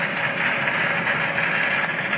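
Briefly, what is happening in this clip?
John Deere combine harvesting standing corn: its engine and threshing machinery run with a steady, loud mechanical rush that builds as the machine comes close.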